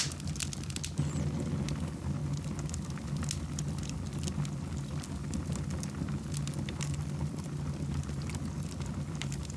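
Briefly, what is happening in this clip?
Log fire in a fireplace crackling.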